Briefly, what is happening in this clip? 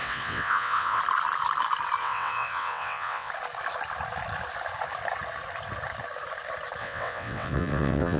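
Small decorative cement fountain running: a thin stream of water pouring from a spout in a pot and splashing steadily into the pool below.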